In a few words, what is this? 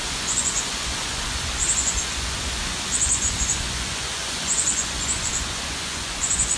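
outdoor ambience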